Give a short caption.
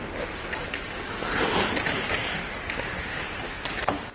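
Ice hockey play close to the goal: skate blades carving and scraping the ice.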